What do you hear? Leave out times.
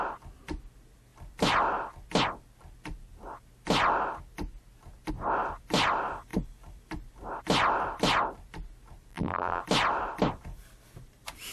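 Drum-sampler noise hit (the Alkaloid kit's 'Noise Alkaloid 6' in Battery 4) played about a dozen times from a keyboard, often in quick pairs; each hit is a sharp noise sweep falling in pitch. A slow LFO on the filter cutoff makes each hit come out a little different.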